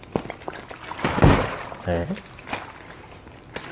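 A water-filled training bag swung into a handheld golf impact bag, landing with one heavy thud about one and a half seconds in.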